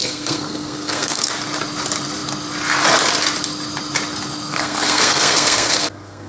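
Plastic noodle bag crinkling and rustling in several bursts as a block of dried egg noodles is tipped out of it into a saucepan of water, over a steady low hum. The sound cuts off suddenly about five and a half seconds in.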